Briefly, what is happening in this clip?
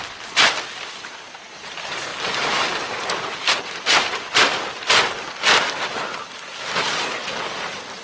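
Sharp knocks in two quick runs of about four and five strikes, over a steady rushing noise.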